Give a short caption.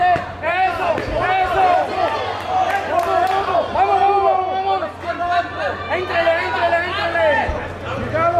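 Several people talking and shouting at once, their voices overlapping throughout, over a low steady hum.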